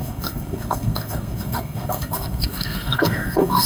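Wooden pencil writing on paper: faint, short scratching strokes, a few of them louder near the end.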